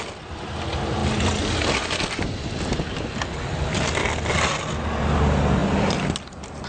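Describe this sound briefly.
Crashed drone caught under a moving car and dragged along the asphalt: rumbling road and tyre noise with sharp knocks and cracks of its plastic body against the road.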